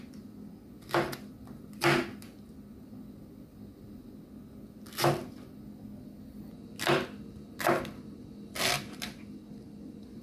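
Kitchen knife dicing pineapple on a plastic cutting board: several separate chops knocking on the board at uneven intervals, with long gaps between some of them.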